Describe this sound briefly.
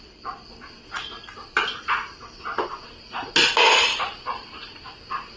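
Metal slotted skimmer scooping and scraping cooked basmati rice into a pot.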